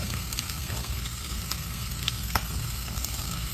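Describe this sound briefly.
Sausage slices and fresh spinach sizzling in a frying pan, a steady hiss with scattered light taps.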